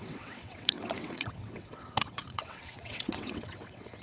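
An inflatable boat being rowed with aluminium oars: water sloshing with the strokes, and a few sharp clicks, about one and two seconds in.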